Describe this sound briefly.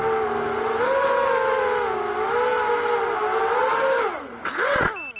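Racing quadcopter's brushless motors and propellers whining, the pitch rising and falling with the throttle.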